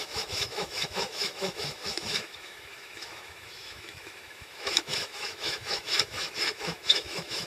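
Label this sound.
hand saw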